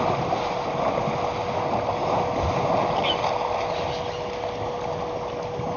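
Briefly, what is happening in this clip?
Water sloshing and splashing as a herd of African elephants swims across a dam, with a steady faint hum underneath.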